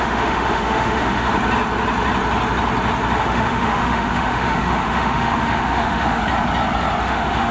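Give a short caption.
VR Class Dv16 diesel locomotive's engine idling steadily, with a fast low beat.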